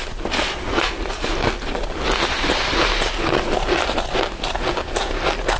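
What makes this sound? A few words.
shaved ice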